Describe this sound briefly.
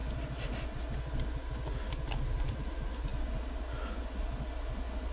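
A few scattered clicks of computer keyboard keys being pressed, over a steady low hum.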